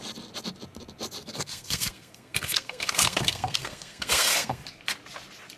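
Paper rustling and handling with light knocks and clicks at an office counter, loudest as a crackling rustle about four seconds in.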